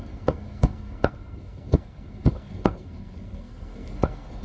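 Cleaver chopping grilled pork on a chopping block: about nine sharp strikes at an uneven pace.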